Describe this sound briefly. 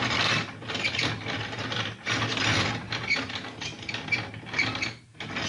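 Hand-turned wooden gear train of a homemade Antikythera-style mechanism: its wooden planetary gears meshing and clicking in a steady clatter, with a few brief breaks.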